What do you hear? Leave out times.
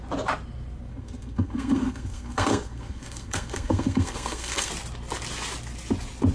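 Foil Bowman Chrome card-pack wrappers crinkling and tearing as packs are opened by hand, with scattered irregular crackles and handling clicks.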